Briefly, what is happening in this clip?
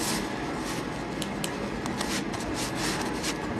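Light, irregular taps and rubs of fingers handling a smartphone close to its microphone, over a steady room hum.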